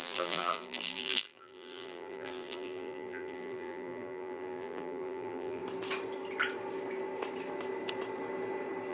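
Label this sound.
shower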